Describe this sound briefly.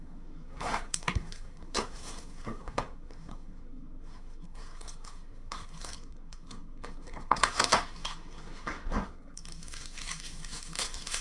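A trading card box and its foil pack being opened by hand: wrapping crinkled and torn.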